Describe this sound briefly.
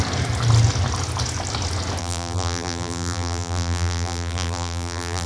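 Egg curry gravy simmering in a pan, bubbling over a steady low hum.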